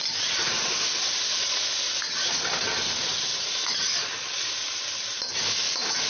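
Chicken pieces sizzling in hot oil in a wok over high heat. A metal spatula scrapes across the wok and clinks against it several times as the chicken is scooped out.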